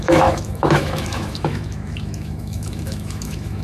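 A spoon stirring thick ground-beef and tomato sauce in a pot: a few wet squelches and scrapes in the first second and a half, then quieter stirring over a steady low hum.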